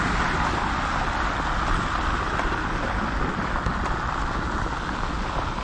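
Steady rushing noise of wind on the microphone mixed with street traffic in a snowstorm, with a hiss that fades a little over the first few seconds.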